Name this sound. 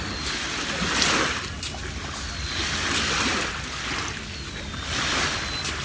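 waves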